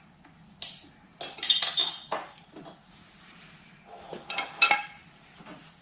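Small metal parts and tools clinking and clattering with a brief metallic ring: a cluster of clatters about one to two seconds in and another, loudest, around four and a half seconds in.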